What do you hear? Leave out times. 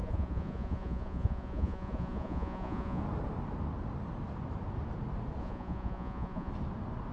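City street traffic: cars passing one after another over a steady urban hum.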